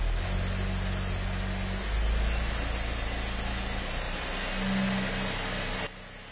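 Car engine running with its speed raised in steps from idle to about 1,250 rpm by a scan tool's engine speed command. The sound drops away sharply about five and a half seconds in.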